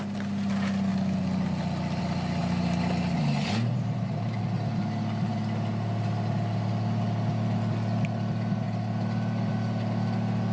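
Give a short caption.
Chrysler gas engine powering the hydraulics of a Kemsco NutCracker car crusher, running steadily while the crusher presses a junk car.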